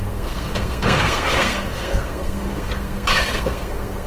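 A metal baking sheet being slid out along an oven rack: a scraping rush about a second in, then a short sharp metal clank near the end.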